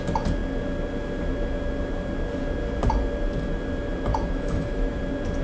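Sparse sharp clicks, about six in all, of buttons being pressed on an ultrasound machine's control panel. They sound over a steady electrical hum with thin high steady tones.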